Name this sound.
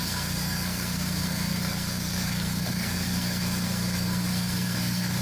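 hum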